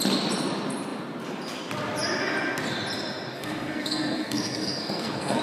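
Sneakers squeaking again and again on a sports-hall floor as basketball players run, over indistinct voices of players and spectators in an echoing hall.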